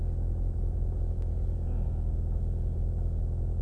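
Mitsubishi Lancer Evolution rally car's turbocharged four-cylinder engine idling steadily, heard from inside the cabin.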